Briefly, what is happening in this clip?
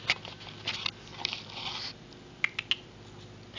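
A kitten's claws scratching and catching on the fabric of a cat bed as it climbs onto the cushion: a string of short rustling scratches and sharp clicks, with a low steady hum underneath.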